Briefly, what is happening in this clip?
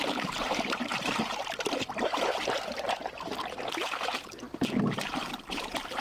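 Ducks quacking and splashing about in water, busy and loud for most of the stretch.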